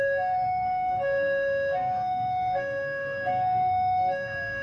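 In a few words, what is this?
level crossing alarm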